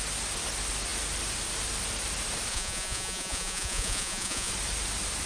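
Steady hiss of television-style static.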